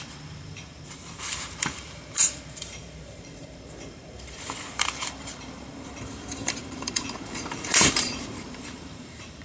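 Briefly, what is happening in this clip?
Sheets of drawing paper rustling and sliding on a wooden desk as they are handled, with several sharp clicks and knocks.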